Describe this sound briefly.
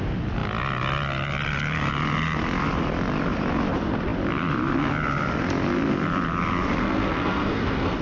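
Motocross bike engine under hard riding, its pitch rising and falling again and again as the rider accelerates, shifts and backs off, heard close up from a helmet camera.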